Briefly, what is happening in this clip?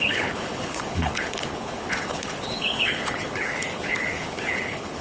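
Birds calling in the forest.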